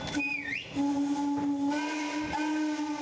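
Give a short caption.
Steam locomotive whistle blowing long, steady blasts.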